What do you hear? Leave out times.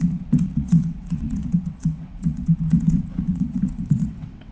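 Typing on a computer keyboard.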